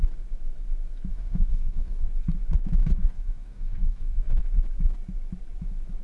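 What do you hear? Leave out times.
Bicycle rolling fast over a bumpy dirt singletrack.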